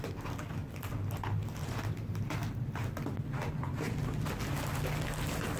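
Scissors cutting through a cardboard box and its packing tape: scattered snips and rustles, with one sharp click about three seconds in.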